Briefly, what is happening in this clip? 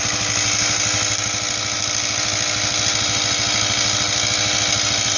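Quad bike engine and the towed spray bowser's pump running steadily.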